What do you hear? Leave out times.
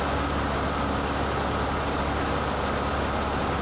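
Cessna 152's four-cylinder Lycoming engine and propeller droning steadily, heard from inside the cabin with rushing air, on approach to land.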